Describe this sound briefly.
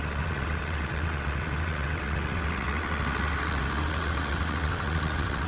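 A diesel passenger train standing at a platform with its engines idling.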